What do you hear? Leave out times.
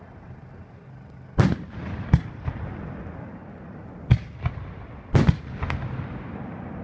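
Aerial fireworks shells bursting overhead: a dozen or more sharp booms at irregular intervals, some in quick pairs and triplets, with hissing from the rising shells between them.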